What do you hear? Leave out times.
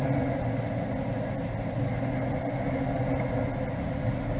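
Off-road vehicle's engine running steadily at low speed, heard from inside the cabin, with a low rumble and occasional small knocks and rattles as it drives over a rough sandy track.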